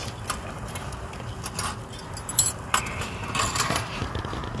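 Irregular light clicks and metallic taps of long metal tongs against an iron flatbread griddle (saj), with a few louder clinks a little past the middle.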